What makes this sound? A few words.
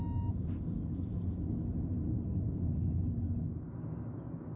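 car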